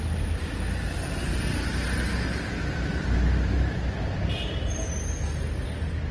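Steady road traffic noise: a low rumble of passing vehicles over an even hiss, with a brief high chirp about four and a half seconds in.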